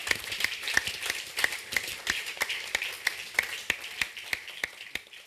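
Audience applauding, with one pair of hands clapping close to the microphone at about three claps a second over the crowd's claps. The applause thins out toward the end.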